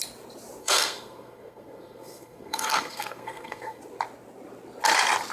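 A match struck against a matchbox's striker strip to light it: three short scrapes about two seconds apart, the last one longer.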